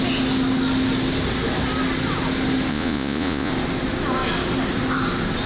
Xinying Station, 台南市新營區 - Walk at the station
Walk at the station, From the station hall, Through the underground road, To the station platform, Station information broadcast.
Xinying District, Tainan City, Taiwan, January 2017